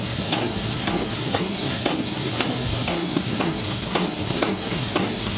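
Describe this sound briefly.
Water rushing onto a turning water wheel.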